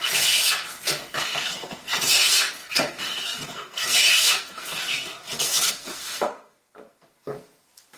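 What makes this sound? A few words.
drill press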